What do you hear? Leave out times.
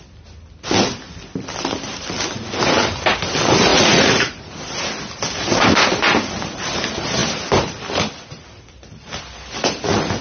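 Bubble wrap and plastic packing crinkling and rustling as it is pulled out of a cardboard box, in irregular bursts with sharp crackles and short pauses.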